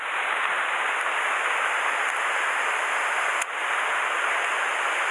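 Shallow mountain stream running over stones: a steady rush of water.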